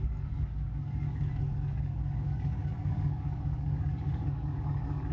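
Lifted Chevrolet pickup truck's engine idling steadily, a low, even running sound with no revving.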